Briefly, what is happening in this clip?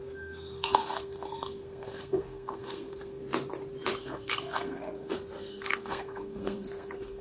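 Close-up mouth sounds of eating: biting and chewing naan wrapped around a raw onion ring, with irregular sharp crunches and wet mouth clicks. A steady low hum runs underneath.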